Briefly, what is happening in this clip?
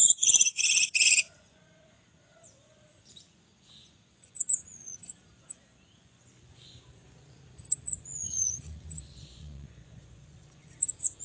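Orange-headed thrush singing.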